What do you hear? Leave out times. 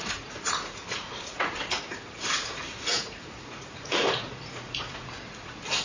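Boiled shellfish shells being cracked and pulled apart by hand, with wet squelching of sauce-covered seafood.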